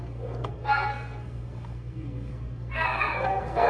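Dogs in kennels barking: one bark about a second in and a run of barks near the end, over a steady low hum.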